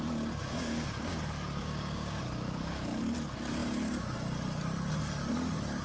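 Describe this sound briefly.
KTM enduro motorcycle engine being ridden on a dirt trail, its revs rising and falling again and again through gear changes and throttle.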